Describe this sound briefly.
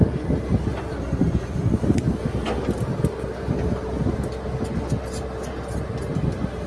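Tracked hydraulic excavator's diesel engine running steadily while its bucket digs in rocky dirt, with scattered sharp clicks and knocks.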